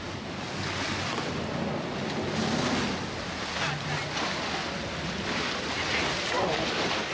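Wind buffeting the microphone over the rush of white water churning along the hull of a sportfishing boat, with a steady low hum of the boat's engines beneath.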